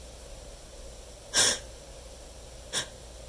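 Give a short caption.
A person's sneeze buildup, faint overall: a long drawn-in breath.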